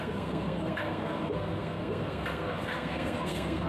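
Marker pen writing on a whiteboard: faint, irregular light ticks and scratches as the tip strikes and moves across the board.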